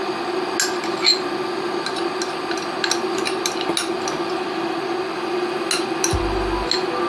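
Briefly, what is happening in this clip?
A spoon clinking and scraping against a bowl as mustard paste is spooned in, with scattered sharp clinks over a steady hum.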